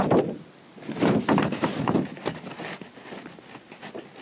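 A sheet of paper rustling and rubbing right against the camera's microphone, with scattered sharp clicks. It is loudest in the first two and a half seconds, then thins to faint ticks.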